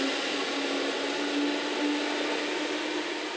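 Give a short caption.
JR West 213 series electric train pulling away from a station platform and gathering speed. The cars run past with a steady rumble and a whine that rises slowly in pitch.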